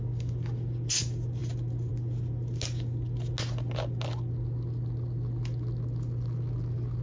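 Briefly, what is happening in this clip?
Scattered small clicks and taps of hands handling candy packs and a plastic soda bottle over a steady low hum.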